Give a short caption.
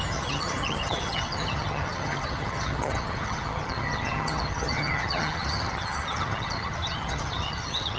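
Small birds chirping and singing continuously in quick, short notes over a steady low rumble.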